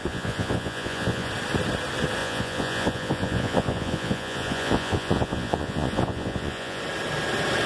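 2012 Toyota Hilux VVT-i gasoline engine idling unevenly, with an irregular beat. The roughness is a misfire, which the mechanic suspects comes from a bad wiring splice at the ignition coil. The engine gets louder near the end.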